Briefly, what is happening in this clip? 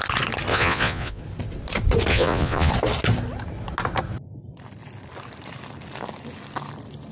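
Car tyre rolling over and crushing small objects: dense crackling and crunching.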